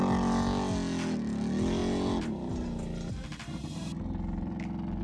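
ATV engine revving hard in deep mud and water, its pitch falling and rising with the throttle and then running steadier and lower.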